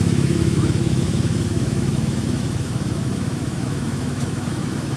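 A motor engine running steadily, off-screen, its low hum strongest in the first couple of seconds and then fading somewhat.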